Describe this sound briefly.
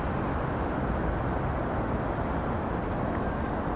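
Steady outdoor background rumble at night, a low, even noise without distinct events.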